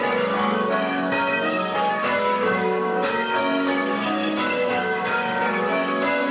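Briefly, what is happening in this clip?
Church bells being change-rung. Ringers pulling ropes swing the tower's ring of bells full circle, and the bells strike one after another in a steady, unbroken run of strokes at many different pitches.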